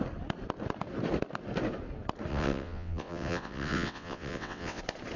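Blank-firing small arms going off in a mock battle: many sharp cracks in quick, irregular succession over a steady low rumble.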